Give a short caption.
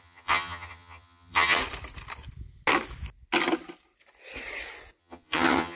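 Dry bamboo poles knocking and clattering against one another and the ground as they are handled and stacked, in many irregular sharp knocks.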